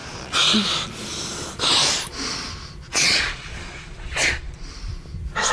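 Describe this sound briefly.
A woman's frightened breaths and gasps through the nose with a hand clamped over her mouth.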